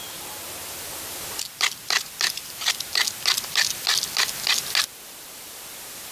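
A knife blade whittling a wooden stick: about a dozen quick, sharp shaving strokes at roughly three a second, starting about two seconds in and stopping a second and a half before the end.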